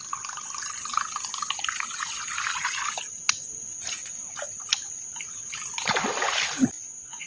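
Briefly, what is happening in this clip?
Whopper Plopper topwater lure being retrieved across still water, its spinning tail giving a gurgling, trickling plop in stretches that start and stop. Scattered short clicks and a steady high-pitched whine sit under it.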